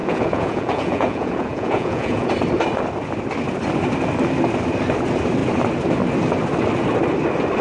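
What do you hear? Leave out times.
Bangladesh Railway passenger train running along the line, heard from a carriage window: a steady rumble with the continual clickety-clack of wheels over the rails.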